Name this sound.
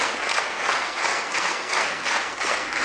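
applause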